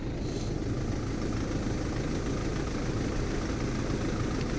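Mercedes Sprinter 310 diesel engine idling steadily with a hydrogen carbon-cleaning machine hooked up to it.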